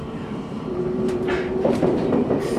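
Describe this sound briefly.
JR Central 313 series electric train accelerating away, heard from the driver's cab: a traction motor whine that rises steadily in pitch as speed builds, with scattered wheel clicks over rail joints and points.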